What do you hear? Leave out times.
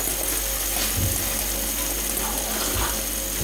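Milk omelette frying in a pan, a quiet steady sizzle, with a few soft knocks and clicks.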